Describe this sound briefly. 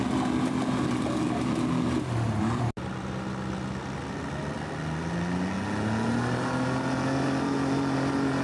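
Diesel garden tractor engines pulling a weight-transfer sled under load.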